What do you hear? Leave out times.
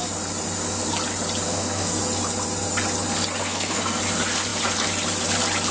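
Water running steadily from a hand-held shower hose onto a dog's wet coat during a bath, with a low steady hum underneath.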